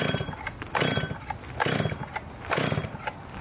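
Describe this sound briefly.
Two-stroke Stihl chainsaw being started.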